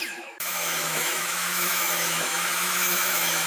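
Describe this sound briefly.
Compound miter saw running and cutting repeatedly into a wooden board, making a row of evenly spaced grooves.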